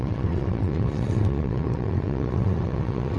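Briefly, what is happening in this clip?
Car cruising on an asphalt highway, heard from inside the cabin: steady tyre and engine noise with a low rumble.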